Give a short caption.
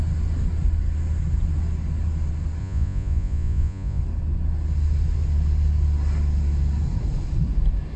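BMW E36 under way, heard from inside the cabin.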